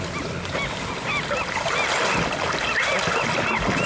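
A flock of birds calling: many short rising-and-falling calls overlapping one another over a steady hiss, the whole growing louder as it fades in.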